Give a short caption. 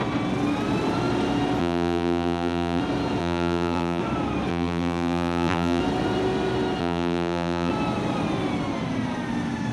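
The 318 V8 gasoline engine of a 1972 LOED 552 forklift running at raised revs, working the hydraulics as the telescoping mast is tilted forward and lowered.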